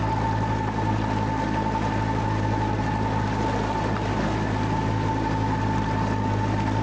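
Honda 75 four-stroke outboard running steadily under way, towing another boat, over the rush of its wake. The engine drones at an even pitch with a steady whine above it.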